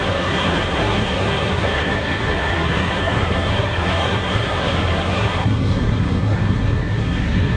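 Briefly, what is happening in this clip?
Claas Lexion 8800 combine harvester running under load while harvesting wheat: a steady, loud machine drone with a high whine.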